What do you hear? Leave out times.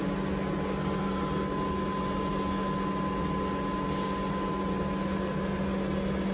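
Steady hum of running machinery: a low drone with a faint, thin higher whine that comes and goes.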